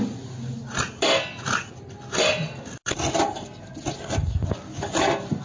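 Fresh coconut flesh being scraped out of the shell on the serrated metal head of a hand coconut scraper: short scraping strokes, about one a second.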